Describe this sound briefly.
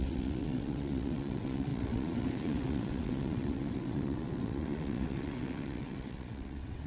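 Ocean surf breaking and washing up the beach, mixed with wind rumbling on the microphone.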